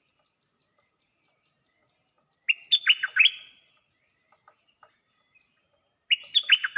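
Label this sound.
bulbul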